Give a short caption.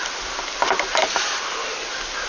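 Scattered light clicks and taps of a crochet hook and rubber loom bands on a plastic band loom, as the bands are stretched onto the pegs and hooked over.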